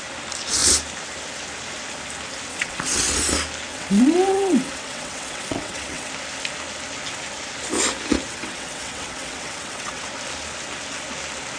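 Noodles slurped up in short loud bursts, about three times, with a brief rising-and-falling hummed "mm" about four seconds in. Under it, the steady faint sizzle of marinated duck ribs cooking on an electric grill pan.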